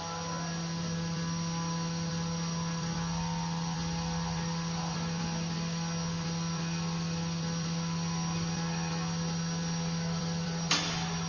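Steady electric hum from a CNC vertical machining center, starting about half a second in and holding one even pitch. There is a sharp metallic click near the end and a smaller one just after.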